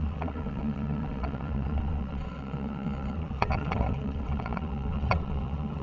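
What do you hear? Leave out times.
Boat engine running at a steady speed with a constant low drone, under scattered sharp clicks and knocks.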